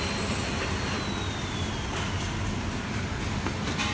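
Stainless-steel bowl cutter running empty, a steady machine noise with a faint high whine that drifts slightly lower over the first couple of seconds.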